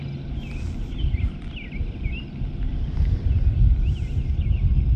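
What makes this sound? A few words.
birds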